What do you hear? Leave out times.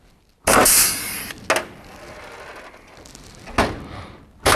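Pneumatic blind-rivet gun pulling aluminium pulled rivets through a wing rib and angle bracket.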